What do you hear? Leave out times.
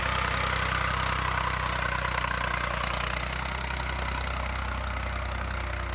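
IMT 542 tractor's three-cylinder diesel engine running steadily under load while pulling a plough through the soil, its note shifting a few times.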